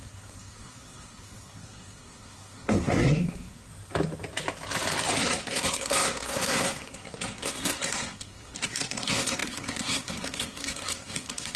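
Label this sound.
pasta pouring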